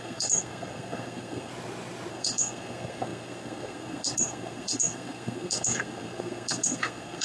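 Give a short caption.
Computer mouse clicking now and then, sharp and light.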